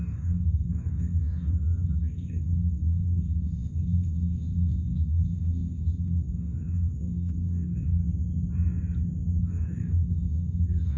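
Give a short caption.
Outdoor ambience: a steady low rumble and a steady thin high-pitched tone underneath, with groups of short repeated bird calls now and then.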